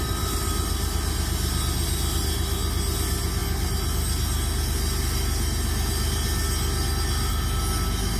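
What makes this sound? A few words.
diesel locomotive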